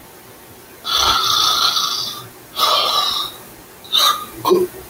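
A man snoring with his head tipped back, mock-asleep: two long breathy snores, then two short, sharper sounds near the end as he comes to.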